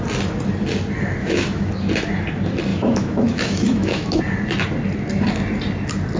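Close-up eating sounds: chewing with irregular wet mouth clicks and smacks, and fingers mixing rice on a steel plate, over a low steady hum.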